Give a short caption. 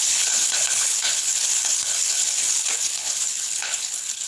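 Fresh curry leaves dropped into hot oil in a clay pot.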